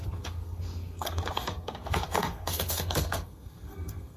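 Quick runs of light clicks and taps from handling a tablet and its small plastic parts, bunched between about one and three and a half seconds in, over a low steady hum.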